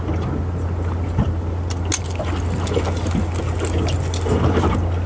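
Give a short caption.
Small raft-fishing reel being wound in.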